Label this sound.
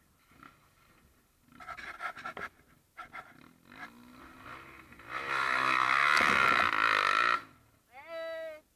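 dirt bike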